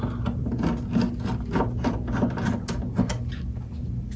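Small screwdriver turning pickup mounting screws on an Epiphone Emperor hollow-body guitar: a run of light, irregular clicks and scrapes that thin out near the end.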